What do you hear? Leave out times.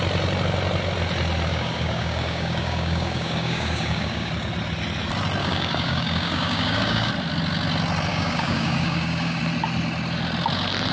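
Mahindra Yuvo 4WD tractor's diesel engine revving hard under load as it hauls a loaded trailer out through mud.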